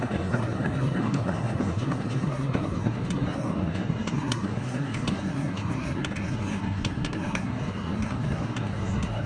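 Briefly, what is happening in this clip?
Four-colour central-drum flexographic printing press running while printing plastic film.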